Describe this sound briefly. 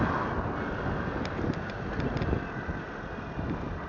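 Motorbike or scooter riding through town traffic.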